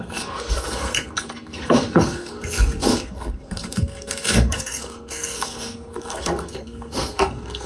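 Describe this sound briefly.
Forks clinking and scraping against ceramic plates and bowls as people eat, in scattered, irregular clicks and knocks, over a faint steady hum.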